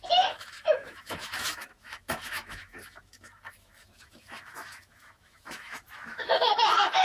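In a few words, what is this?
child laughter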